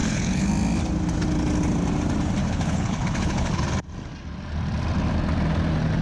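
Several classic motor scooters riding slowly past at close range, engines running. The sound drops away suddenly about four seconds in and picks up again a moment later as more scooters pass.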